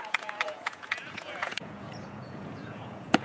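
Men's voices shouting and calling out over a baseball field for about two seconds, then a quieter steady outdoor background with a single sharp crack about three seconds in.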